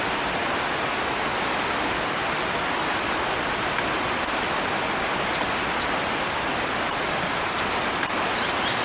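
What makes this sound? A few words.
saffron finch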